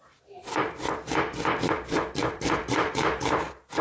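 Chef's knife slicing an onion thinly on a wooden cutting board: quick, even strokes of the blade through the onion and onto the board, about four a second. They start about half a second in and pause briefly near the end.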